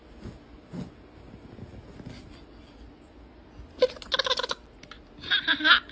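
A cat calls out twice in short, rattling bursts, about four seconds in and again near the end, while swatting at a hand; a few soft taps come before.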